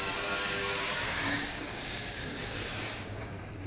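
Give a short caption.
Railway station platform noise: a loud, steady rushing hiss with a few faint steady tones.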